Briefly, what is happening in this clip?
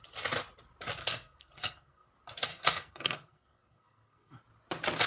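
Peso coins clinking and clattering in a plastic tub as a hand rummages through them, in about six short bursts of metallic clicks with quiet gaps between.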